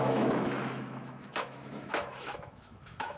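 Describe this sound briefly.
A single shot from a 6.5 Creedmoor AR-10-pattern semi-automatic rifle.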